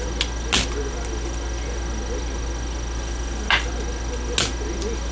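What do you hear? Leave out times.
Four short clicks of trading cards and plastic top loaders being handled, over a faint steady low hum.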